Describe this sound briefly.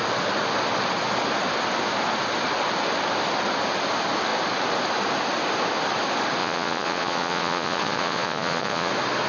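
Shallow river running over a cobble bed: a steady, unbroken rush of water.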